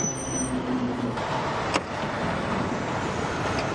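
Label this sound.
traffic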